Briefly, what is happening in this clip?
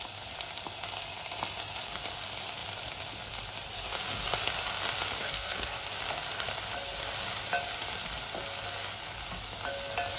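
Chopped red onion sizzling in hot olive oil in a stainless steel pot while it is stirred with a wooden spoon.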